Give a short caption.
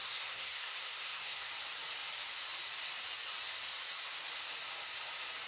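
Iwata Airgunza 1.3 spray gun hissing steadily as it lays clear coat on a car's bodywork.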